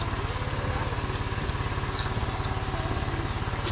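Generator engine running steadily behind the group, an even, rapid low chugging that does not change.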